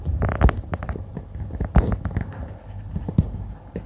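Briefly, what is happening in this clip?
Scattered faint clicks and taps at irregular intervals.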